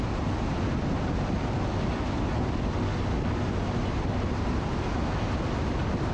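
Steady rush of wind and road noise from a vehicle driving fast through a road tunnel, over a low engine hum.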